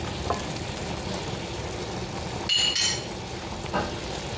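Chicken in tomato-and-chili sauce sizzling and bubbling steadily in a stainless-steel skillet, with one sharp metallic clink of a utensil against metal a little past halfway.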